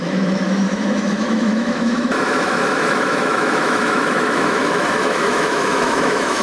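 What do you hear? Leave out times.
An S-300V vehicle's onboard power unit starting up, heard inside the crew cabin: a steady mechanical whine and rush begins abruptly.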